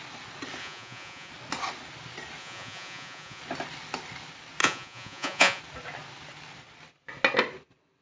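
Chicken and vegetables frying in a kadai with a steady sizzle, while a spatula stirs and scrapes against the pan with several sharp scrapes. Near the end the sizzle cuts off and a metal lid clatters onto the pan.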